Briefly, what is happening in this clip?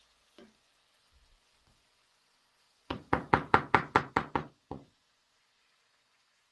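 Tomato stew frying in a non-stick pot with a faint sizzle, and a plastic slotted spatula stirring and scraping against the pan in irregular strokes.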